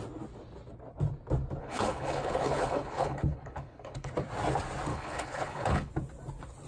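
Hands handling a cardboard tool advent calendar and its black plastic tray: rubbing and scraping with scattered knocks, and one sharp knock, the loudest, about five and a half seconds in.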